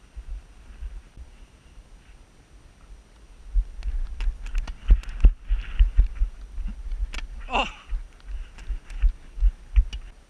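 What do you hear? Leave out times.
A tennis rally heard through a head-mounted action camera: thumping from the player's running steps and head movement, with sharp racket-on-ball hits.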